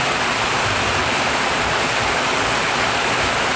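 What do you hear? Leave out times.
Steady rush of water pouring and churning into a stone-walled swimming pool.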